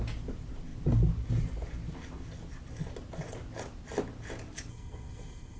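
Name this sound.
screwdriver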